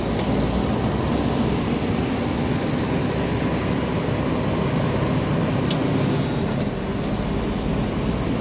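Scania G460 lorry's diesel engine running steadily with road noise, heard from inside the cab while the truck drives. A single faint click about five and a half seconds in.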